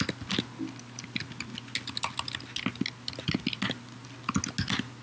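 Computer keyboard typing: quiet, irregular key clicks in short runs.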